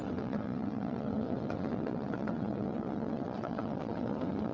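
Miniature ride-on train running along its small-gauge track: a steady rumble with a few scattered sharp clicks.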